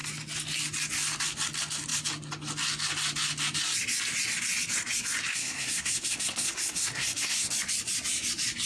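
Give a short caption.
220-grit sandpaper rubbed by hand over an alloy wheel in rapid back-and-forth strokes.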